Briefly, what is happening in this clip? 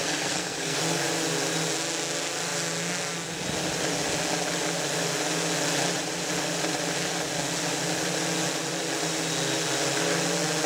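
MikroKopter XL octocopter's electric motors and propellers buzzing steadily, heard close up from the camera it carries.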